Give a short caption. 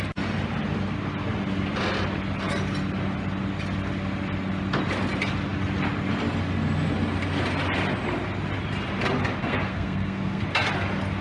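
Demolition excavator's diesel engine running steadily, with scattered crunches and clatter of rubble being broken and moved.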